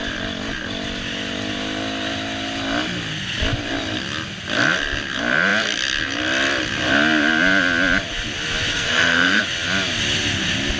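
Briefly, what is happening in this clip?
Motocross dirt bike engine heard from the rider's helmet camera, revving hard, its pitch climbing and dropping again and again as the bike is ridden around the track. A few sharp knocks break in along the way.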